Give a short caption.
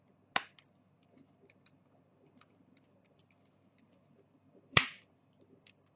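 Plastic battery cover of a Samsung Galaxy Nexus being pressed onto the phone, its clips snapping into place with scattered sharp clicks.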